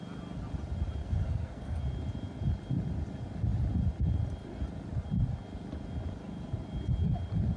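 Wind buffeting the microphone: an uneven low rumble that swells and fades every second or so.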